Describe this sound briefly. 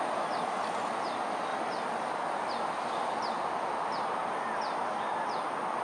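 Steady hum of distant city traffic.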